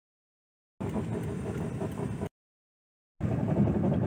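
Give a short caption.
Cabin driving noise of a Suzuki Every DA64V van, in three short stretches with two brief silent gaps between them. The last and loudest stretch is taken while braking at speed, the condition in which the van makes a noise that the owner traces to a dried-out, ungreased brake caliper pin.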